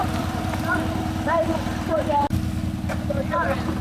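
An engine running steadily: a low, even hum with a rumble beneath it, briefly cut off about halfway through. Short snatches of people talking come and go over it.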